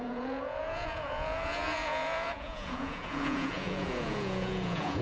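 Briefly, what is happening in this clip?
Rally cars driven flat out on a loose dirt and gravel stage, one after another, engines revving up and dropping back through the gears again and again. Tyres spin and slide on the loose surface, throwing soil and gravel.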